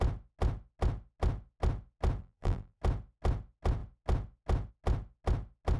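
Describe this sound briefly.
A car door shutting.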